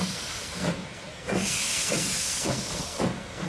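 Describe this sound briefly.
Steam locomotive starting away.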